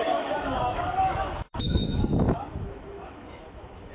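Outdoor football-pitch ambience with faint voices of players. The sound drops out completely for a moment a little before halfway, then comes back with a brief low rumble on the microphone.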